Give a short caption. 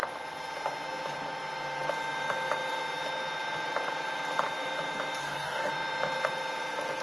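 Twin-shaft shredder running, its cutter shafts turning with a steady hum and whine.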